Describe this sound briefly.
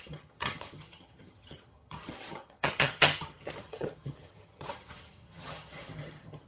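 Irregular clicks, knocks and rustles of hands opening and handling hockey card packaging: a box being shaken and unsealed, and a black metal tin and its inner card case being set down and opened on a glass counter.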